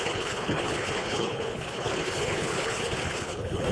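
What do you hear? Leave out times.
Strong wind blowing across the microphone over the rush of rough, choppy sea and the bow waves of sailing yachts under way.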